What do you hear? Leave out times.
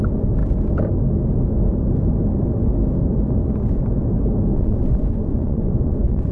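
Steady low road and tyre rumble from a moving Hyundai Kona Hybrid.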